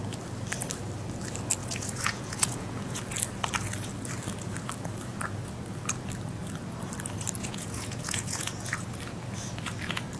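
Small Maltese–Yorkshire terrier mix eating a sausage: irregular wet smacks and biting clicks as it works the piece in its mouth, barely chewing it.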